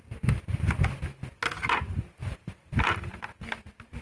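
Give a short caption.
Black plastic packaging tray crackling and creaking as a neckband earphone and its cable are worked free of it by hand, in a run of irregular clicks and crinkles.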